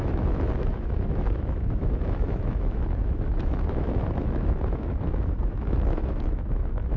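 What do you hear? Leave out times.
Heavy wind buffeting the microphone while riding a Kaabo Mantis Pro electric scooter at speed.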